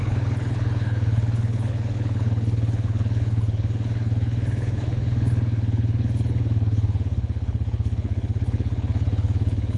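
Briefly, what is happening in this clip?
ATV engine running steadily at low speed as it travels along, a constant low drone that barely changes.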